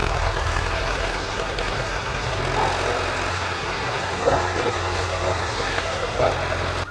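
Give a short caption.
Farm tractor engine running steadily, a low hum under a broad noisy wash.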